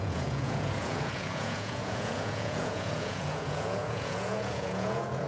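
Engines of several battered demolition-derby pickup trucks running and revving, their pitch rising and falling over a steady wash of engine noise.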